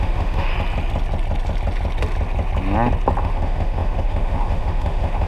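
Fishing boat's engine idling with a steady, rhythmic low throb.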